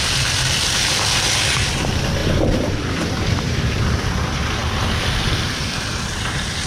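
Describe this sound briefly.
Wind buffeting the microphone.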